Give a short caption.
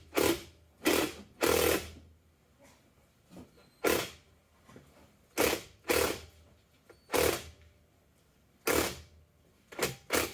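Impact wrench fired in about twenty short bursts, each a brief rattle, turning a scissor jack's screw to tilt a transfer case on the bench to a target angle.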